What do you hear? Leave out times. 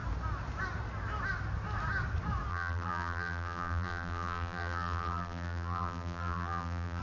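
Many birds calling at once: a dense, steady stream of short overlapping calls, over a low background murmur.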